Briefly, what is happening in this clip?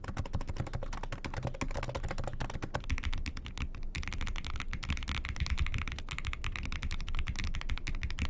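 Steady typing on two keyboards in turn.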